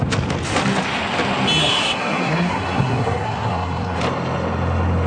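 A few sharp knocks at the start, then a pickup truck's engine running as it pulls away, with a brief high squeal about one and a half seconds in and a low steady drone building toward the end.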